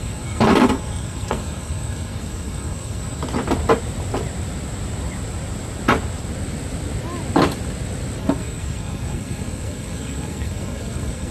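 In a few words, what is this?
knocks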